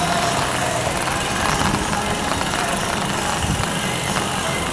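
Steady noise of riding a bicycle: wind rumble on the handlebar-mounted camera's microphone and the tyres rolling over the paved floor.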